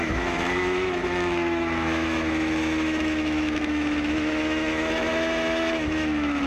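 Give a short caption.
Racing motorcycle engine heard onboard at full race pace, with wind rushing over the microphone.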